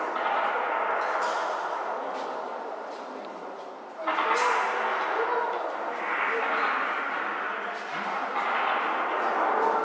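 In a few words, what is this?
speech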